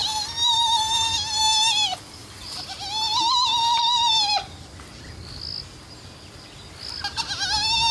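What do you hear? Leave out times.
Spotted hyena cubs whining.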